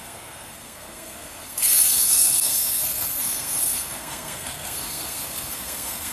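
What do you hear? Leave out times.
CSX freight train of autorack cars rolling past: a steady rumble and clatter of wheels on rail, with bursts of high-pitched wheel squeal.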